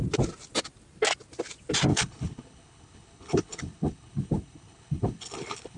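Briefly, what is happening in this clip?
Hands working material onto a cardboard stand: irregular soft taps and rustles of cardboard and plastic being handled, with a few sharp clicks.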